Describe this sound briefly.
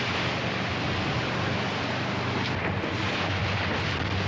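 Motorboat engine running steadily as it tows a water-skier, with the rush of water and spray.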